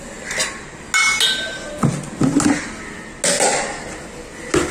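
Kitchenware being handled on a counter: about half a dozen sharp clinks and knocks. The first two, about one seconds in, ring briefly.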